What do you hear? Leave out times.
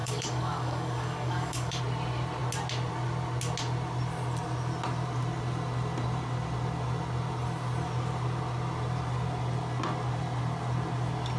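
A steady low hum with scattered sharp clicks and taps, several in quick pairs, from water drops and a plastic lamp tube being handled in a wet porcelain sink.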